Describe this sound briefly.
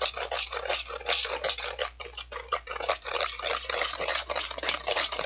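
Wire balloon whisk beating dalgona coffee mixture (instant coffee, sugar and water) by hand in a stainless steel bowl.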